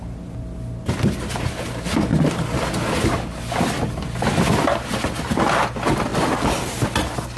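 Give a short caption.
Hands rummaging in a cardboard box of fabric straps.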